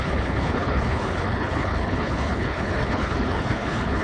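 Steady low rumble of car engine and road noise, heard from inside the cabin.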